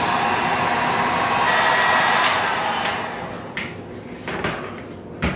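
Electric heat gun blowing, a steady rush of fan and hot air, shrinking heat-shrink tubing onto wire ends. It winds down about three seconds in, followed by a few light knocks.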